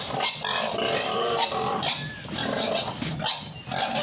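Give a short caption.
A pen of seven-week-old pigs calling noisily all together as feed is poured into their trough: the excitement of feeding time.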